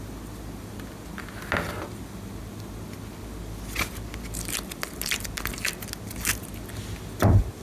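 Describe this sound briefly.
Sticky glossy slime being squeezed from a piping bag and stretched and folded by hand.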